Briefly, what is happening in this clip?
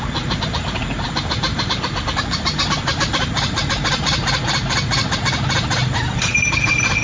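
Outdoor wildlife sounds in a flooded thicket.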